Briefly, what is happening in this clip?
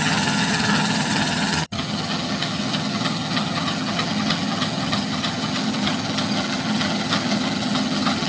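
Mini rice combine harvester's 11.5 hp Kubota single-cylinder diesel engine running steadily while the machine cuts and threshes rice.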